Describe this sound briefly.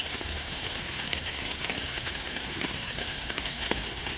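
Steady rain falling on a wet road and puddles, an even hiss with a few louder drops tapping out now and then.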